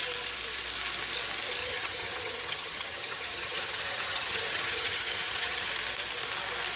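Diced sweet onions frying in a pan over medium heat: a steady sizzle with fine crackles.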